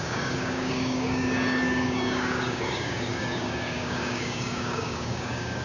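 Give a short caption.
Electric RC model airplane flying overhead.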